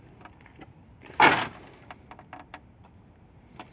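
Wooden pallets giving one loud, short crack or clatter about one and a half seconds in, followed by a few faint clicks and knocks as the boards shift.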